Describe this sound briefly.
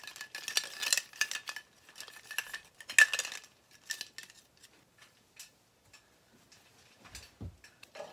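Plastic skull-shaped string lights clicking and rattling against each other as the tangled string is pulled apart and handled, in irregular clusters of small clicks.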